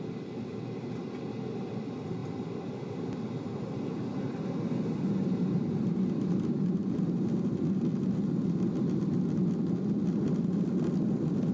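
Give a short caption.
Boeing 737-400's CFM56-3 jet engines heard from inside the passenger cabin during the takeoff roll: a steady low roar.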